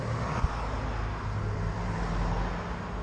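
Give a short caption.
Sport motorcycle engine running at a standstill.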